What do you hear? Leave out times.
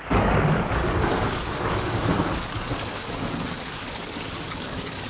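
Thunderstorm.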